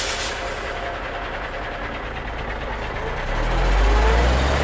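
A truck engine running, with a short hiss right at the start; its low rumble grows louder about three and a half seconds in.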